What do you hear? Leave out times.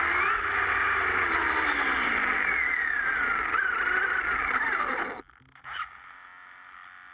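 HPI Savage Flux radio-controlled truck driving, heard from on board: its brushless electric motor and gears whine, rising and falling in pitch with the throttle, over tyre noise on loose stones.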